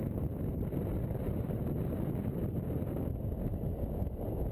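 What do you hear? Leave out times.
Wind buffeting a GoPro's microphone in paraglider flight.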